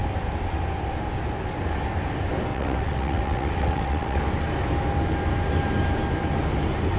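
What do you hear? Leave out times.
Semboku Rapid Railway 3000 series electric train running, heard from inside the passenger car: a steady whine from the drive holding almost level and creeping slightly higher, over a low rumble of wheels on the rails.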